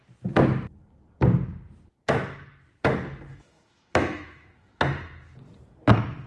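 A series of about seven sharp clunks, a little under a second apart, each ringing briefly: steel SBR linear rails and their bearing blocks being set down on a plywood tabletop.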